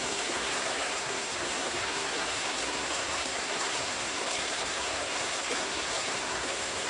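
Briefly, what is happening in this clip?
Shallow stream running over small rocks and stones, a steady, even rush of water.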